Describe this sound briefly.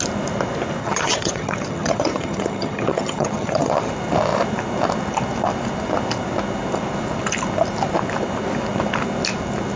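Close-miked mouth sounds of chewing and biting chicken pulled off a drumstick, with many short, irregular crunches and clicks.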